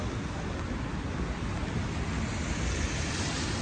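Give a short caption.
Rainy city street ambience: a steady wash of rain and traffic on wet roads, with low wind rumble on the microphone.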